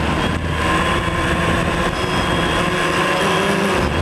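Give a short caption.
DJI Phantom quadcopter's electric motors and propellers whining in flight, heard from the camera mounted on the drone. The pitch slides down and back up a few times as the motor speeds change.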